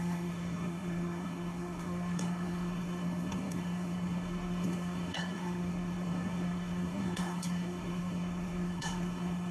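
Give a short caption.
Metal tongs clinking and scraping in a nonstick wok as a stir-fry is pushed out onto a plate, with occasional sharp knocks of metal on the pan, over a steady low hum.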